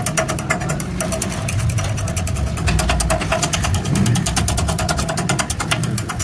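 Stick (shielded metal arc) welding: rapid, even crackling clicks, about a dozen a second, over a steady low hum.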